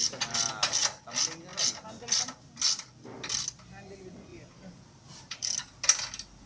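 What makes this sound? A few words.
ratchet wrench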